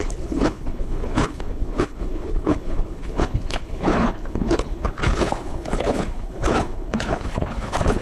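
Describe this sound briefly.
Chewing and crunching of mouthfuls of matcha-flavoured shaved ice, picked up close on a clip-on microphone: a dense, continuous run of sharp crunches.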